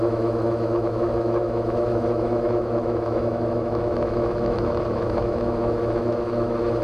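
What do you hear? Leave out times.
DJI Phantom quadcopter's electric motors and propellers buzzing steadily, heard from on board the drone.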